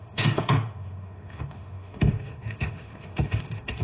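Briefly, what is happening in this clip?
Glassware knocking as flour is scooped and tipped from a glass into a glass bowl of cake batter.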